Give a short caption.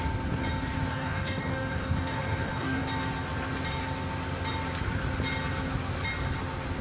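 Stainless-steel passenger railcars rolling past at close range.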